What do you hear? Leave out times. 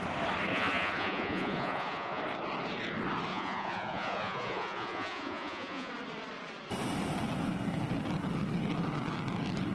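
McDonnell Douglas F-15 Eagle's twin jet engines running in afterburner during a flyby, a loud continuous roar with sweeping rise-and-fall tones as the jet passes.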